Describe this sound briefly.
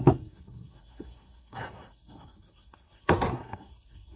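Metal camp plates and pans clattering and knocking against each other and the wooden box as they are lifted out, in a few separate knocks.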